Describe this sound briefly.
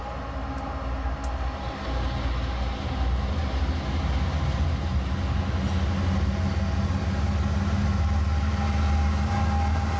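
Union Pacific double-stack intermodal train passing close by.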